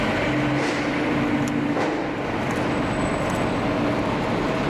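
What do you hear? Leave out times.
Diesel fire engines and a ladder truck passing slowly one after another, their engines running steadily, with short sharp hisses of air brakes among them.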